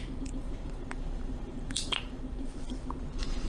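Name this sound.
clicks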